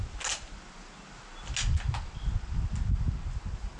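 A few short, sharp clicks: one about half a second in, then two close together near the two-second mark. They sound over an uneven low rumble of handling or wind noise while a rifle is held aimed, and no shot is fired.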